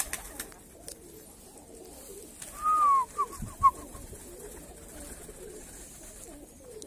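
A flock of domestic fighting pigeons cooing low and continuously while feeding. About two and a half seconds in, a higher arched bird call and a few short chirps stand out as the loudest sounds.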